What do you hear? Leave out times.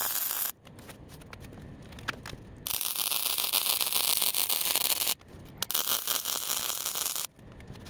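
Electric arc welding on the steel griddle.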